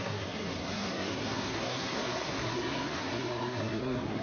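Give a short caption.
Engines of compact pickup race trucks running hard around a short oval track, a continuous mixed engine drone whose pitch rises and falls as the trucks pass and go through the turns.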